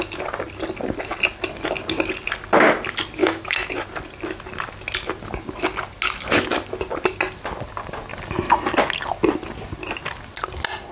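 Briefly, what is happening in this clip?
Close-miked wet chewing, biting and lip smacking of a person eating goat meat in efo riro vegetable soup with fufu by hand. Irregular sharp smacks and clicks come throughout.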